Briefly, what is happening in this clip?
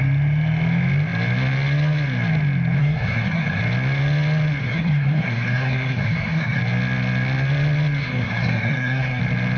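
Off-road buggy's engine running hard along a dirt road, heard from the driver's seat, its pitch rising and falling again and again as the driver accelerates and eases off. A steady high whine sits over the engine.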